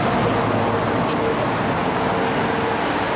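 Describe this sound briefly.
Steady road traffic noise, an even rush of passing vehicles.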